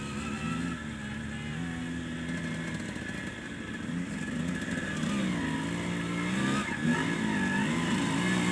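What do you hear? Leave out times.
Vintage enduro motorcycle engine running at low revs through deep mud, its pitch rising and falling as the throttle is opened and eased.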